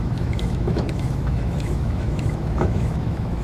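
Tow vehicle's engine running steadily at low speed as the truck backs up to the trailer, a continuous low hum with a couple of faint clicks.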